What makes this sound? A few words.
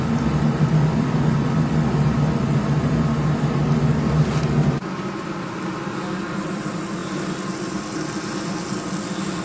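hot horseshoe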